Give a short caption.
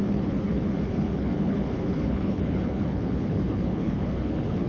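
Cabin noise of a Cessna Caravan in cruise flight: the single Pratt & Whitney PT6A turboprop engine and propeller drone steadily, with a thin high whine above, heard from inside the cabin.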